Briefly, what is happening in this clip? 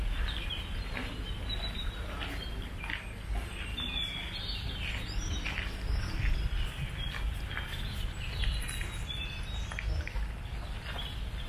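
Garden ambience: small birds chirping on and off over a steady low rumble.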